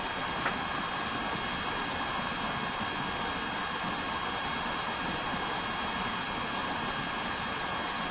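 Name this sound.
background noise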